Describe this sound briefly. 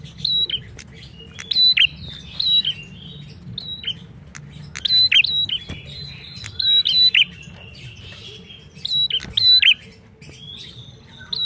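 Caged prenjak songbird singing loudly and repeatedly.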